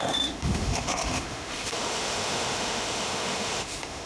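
A few short scrapes and light taps as a brick is pressed and settled into wet cement mortar by gloved hands, in the first second and a half. This is followed by a steady faint hiss of background noise that cuts off near the end.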